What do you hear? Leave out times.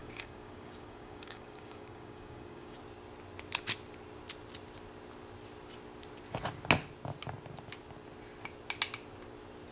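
Scattered metal clicks of a dimple bump key with a rubber O-ring being slid into and handled in a brass Burg Wächter Boccia 450/50 dimple padlock.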